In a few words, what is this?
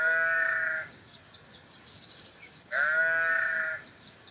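sheep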